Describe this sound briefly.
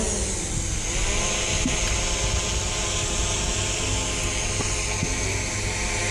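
DJI Mavic Pro quadcopter's motors and propellers spinning up for takeoff.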